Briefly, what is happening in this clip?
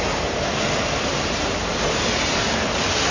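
A freight train of autorack cars rolling past close by, with steady wheel and rail noise.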